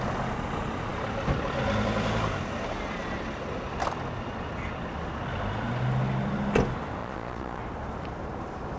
Berlin: Vermessungspunkt Maybachufer / Bürknerstraße - Klangvermessung Kreuzkölln ::: 06.12.2011 ::: 16:00
Berlin, Germany, 6 December 2011, 16:00